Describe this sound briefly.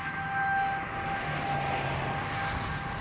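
Outdoor tornado warning siren holding one steady pitch that swells and fades.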